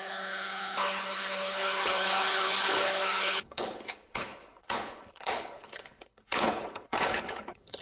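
Cordless Milwaukee power tool cutting through the plastic case of a LiFePO4 battery: a steady motor whine with a hiss of cutting for about four seconds, followed by a run of short, sharp noises about one or two a second.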